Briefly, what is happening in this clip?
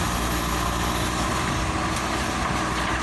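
JCB 3DX Super backhoe loader's diesel engine running steadily as the backhoe digs a trench.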